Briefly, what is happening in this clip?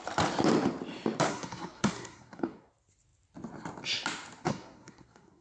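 Stiff plastic blister packaging being pried and pulled off its cardboard backing card: irregular crackling and crinkling.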